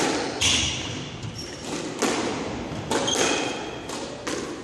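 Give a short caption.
A squash rally: the ball is struck by rackets and smacks against the court walls at an irregular rapid pace, with short squeaks of court shoes on the wooden floor between the shots.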